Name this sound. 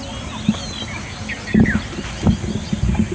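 footsteps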